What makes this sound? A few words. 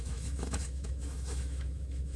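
clothing rustle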